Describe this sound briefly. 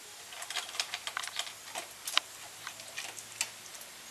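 Irregular clicks, taps and scratches from a golden retriever puppy's claws on a plastic tub.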